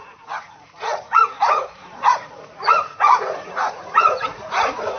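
A dog barking repeatedly, about two barks a second, fading in and growing louder over the first second or so.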